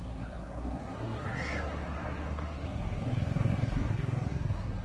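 Motor vehicle engine rumble from traffic on the road, swelling to its loudest about three to four seconds in as it passes and then easing off.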